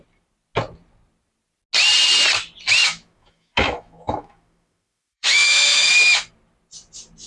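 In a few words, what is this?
drill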